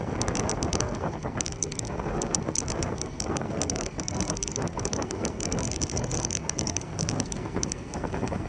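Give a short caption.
Bicycle being ridden at speed: wind rushing over the microphone and tyre noise, with quick irregular ticking and rattling from the bike throughout.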